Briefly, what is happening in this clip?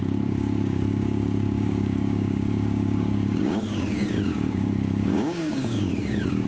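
Triumph Street Triple three-cylinder engine breathing through a Chain Reaction aftermarket exhaust. It idles steadily and is given a series of short throttle blips, each rising and falling back to idle.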